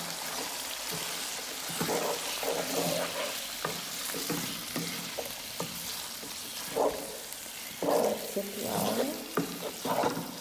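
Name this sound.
frying pan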